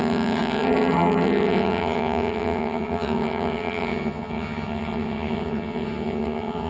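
Two-stroke MDS 10cc model engine, converted from nitro to petrol, running steadily on an RC delta wing. It grows louder about a second in, with its pitch dropping as it goes by, then settles back. The owner says the engine would not come up to full revs.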